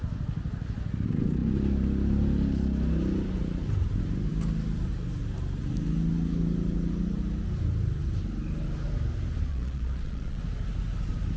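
Low rumble of motor traffic running past, which swells about one and a half seconds in.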